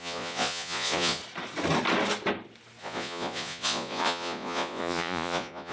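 Plastic case halves of a GE portable air conditioner being pulled apart and lifted off by hand: a run of irregular clicks, knocks and scraping of plastic.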